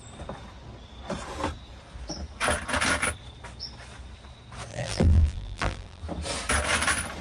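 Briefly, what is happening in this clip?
Lengths of pine framing being handled and set against a wooden window box: scattered knocks and wood rubbing.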